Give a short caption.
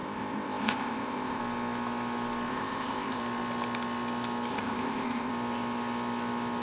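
Steady electric hum of an aquarium pump running.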